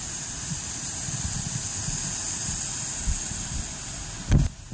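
Steady rush of a small waterfall pouring into a plunge pool. About four and a half seconds in, one loud thud and splash as a person jumps feet-first into the pool, after which the sound briefly goes dull.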